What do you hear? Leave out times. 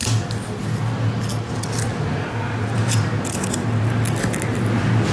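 Bicycle being worked on with metal hand tools: scattered clicks and clinks of metal parts.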